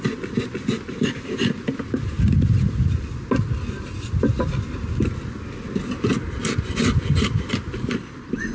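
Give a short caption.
Drawknife shaving green walnut wood on a shaving horse: a run of short scraping cuts.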